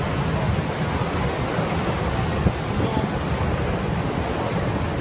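Steady rush of churning seawater stirred up along a cruise ship's hull, over a strong low rumble, with wind on the microphone.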